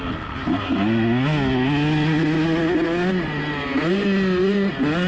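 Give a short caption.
Two-stroke motocross bike's engine revving hard and easing off again and again, its pitch climbing and dropping with each throttle opening and gear change.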